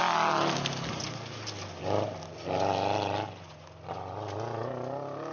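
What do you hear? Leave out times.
Subaru Impreza rally car at full throttle on a gravel stage.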